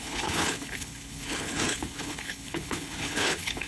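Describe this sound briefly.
Clear plastic wrap crinkling and nitrile-gloved hands rubbing as grease is smeared over the O-ring on a plug valve retainer.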